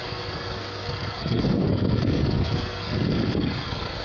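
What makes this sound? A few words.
car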